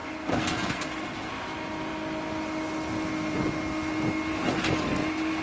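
Concrete pump truck running: a steady mechanical hum with a few sharp knocks and clanks scattered through it. The hum stops shortly before the end.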